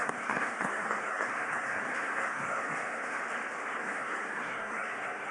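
Audience applause: many hands clapping in a steady dense patter that eases off slightly near the end.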